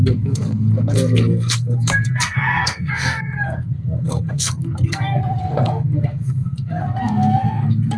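A rooster crowing, over a steady low hum and scattered sharp clicks.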